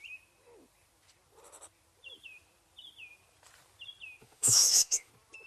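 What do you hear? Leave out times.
Skunk squeaking: a long run of short, high chirping squeaks, some falling slightly in pitch.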